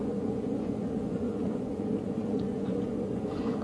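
Steady machine hum with a held tone, and a few faint gulps as the energy drink is chugged from the can.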